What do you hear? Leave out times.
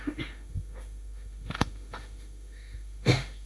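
Scattered light clicks and taps over a steady low hum.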